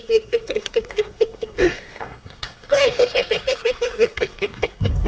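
A person laughing in rapid, high-pitched 'ha-ha-ha' pulses, in two runs with a short pause a little after two seconds in. A low steady rumble takes over near the end.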